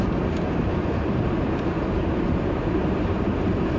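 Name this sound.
wind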